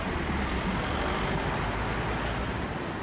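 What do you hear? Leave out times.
Passing road traffic with cars sounding their horns in support.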